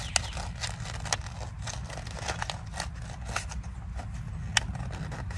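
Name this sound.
mulch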